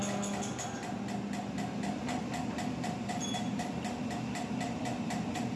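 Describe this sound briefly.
Engine-block surfacing machine running steadily as it machines the deck face of an aluminium four-cylinder block, a steady mechanical hum with a rapid, even ticking.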